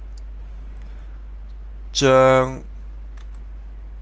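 A man's voice slowly pronouncing a single Cantonese syllable, zoeng1 (蟑, the first half of the word for cockroach), held at a steady high pitch for about half a second, a little over two seconds in. A few faint clicks follow.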